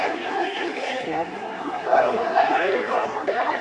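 Several voices talking and calling out over one another: photographers shouting for a pose.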